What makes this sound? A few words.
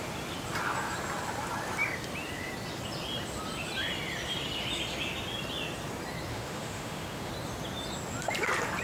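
bird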